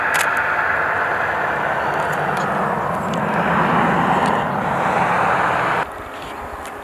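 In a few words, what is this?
engine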